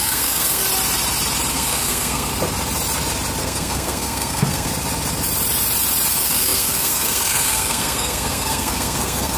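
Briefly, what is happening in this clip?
Homemade bandsaw sawmill ripping teak planks.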